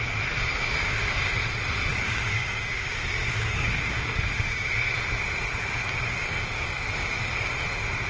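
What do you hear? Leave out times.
Airflow buffeting the camera microphone during a descent under an open parachute.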